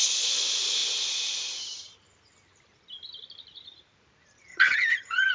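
A steady hiss lasting about two seconds, then a few faint bird chirps and a short trill. Near the end comes a baby's giggling and cooing, rising and falling in pitch.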